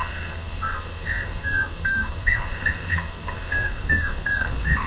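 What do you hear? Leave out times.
Young puppies whining and whimpering.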